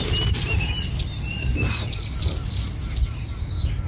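Small birds chirping in a quick run of short high notes, mostly in the first half. Under them are the rustling and light knocks of two puppies scuffling in dry grass.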